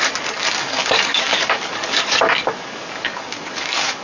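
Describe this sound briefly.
Small wooden stand parts and a metal screw clinking and knocking together as they are taken out of a clear plastic bag, with the bag rustling.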